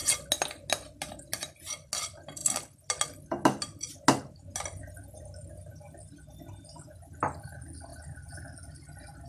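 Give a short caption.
A bowl of marinated chicken being emptied into a non-stick kadhai.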